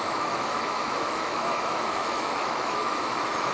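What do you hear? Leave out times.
Steady mechanical hum of an idling vehicle, even throughout, with a thin steady whine above it.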